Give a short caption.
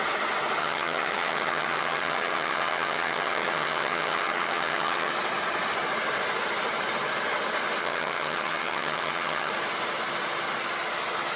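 Four-row combine harvester running steadily at working revs while its unloading auger, swung out over a truck, runs.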